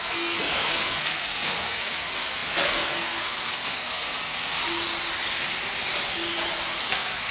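Electric 1/10-scale 4wd RC buggies racing around the track: a steady hiss of motors and tyres, with four short whines.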